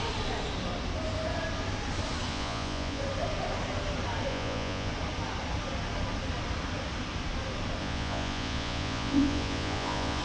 Ascolto il tuo cuore, città, I listen to your heart, city. Several chapters **SCROLL DOWN FOR ALL RECORDINGS** - "Sunny January Sunday with students voices in the time of COVID19": Soundscape
"Sunny January Sunday with students voices in the time of COVID19": Soundscape
Chapter CLXXXVI of Ascolto il tuo cuore, città, I listen to your heart, city.
Sunday, January 30th, 2022. Fixed position on an internal terrace at San Salvario district Turin.
Start at 1:45 p.m. end at 2:21 p.m. duration of recording 35:56.